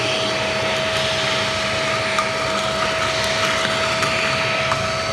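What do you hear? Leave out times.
Workzone 1200-watt ash and coarse-dirt vacuum switched on, its motor winding up within a moment to a steady whine over the rush of suction.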